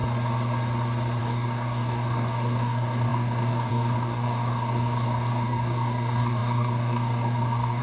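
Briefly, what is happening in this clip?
Small bench lathe motor running with a steady hum as it spins a brass rifle case in its chuck, while a hand-held K&M neck turner takes the finishing cut on the case neck.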